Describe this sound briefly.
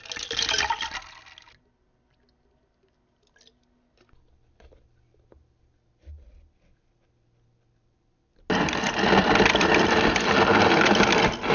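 Tea poured from a glass pot onto ice cubes in a glass jug, the stream splashing and the ice cracking, after a couple of sharp clicks from glass jars being handled.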